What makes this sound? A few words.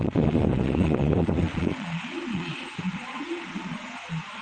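train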